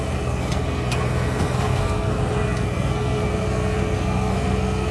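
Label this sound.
tractor engine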